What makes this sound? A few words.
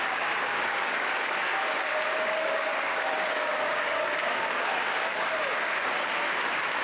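applause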